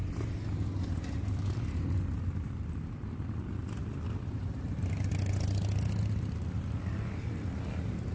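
A group of chopper-style motorcycles cruising along a highway, their engines running with a steady low sound that swells a little about five and a half seconds in.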